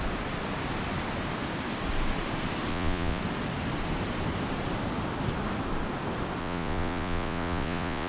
Armirolakou, Malia, Греция - Sea of Crete